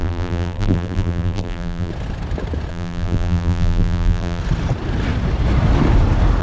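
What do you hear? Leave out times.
Street traffic heard from a moving bicycle: a steady low rumble of wind and road noise.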